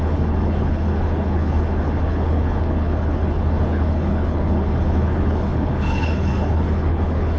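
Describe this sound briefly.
Large inline diesel main engine of a river passenger launch running steadily, heard close up in its engine room.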